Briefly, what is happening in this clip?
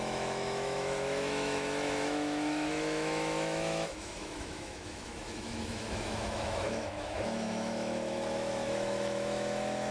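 Austin-Healey 3000's straight-six engine heard from the cockpit at full throttle, its note climbing steadily through each gear and dropping at each upshift. Its pitch steps down a few times.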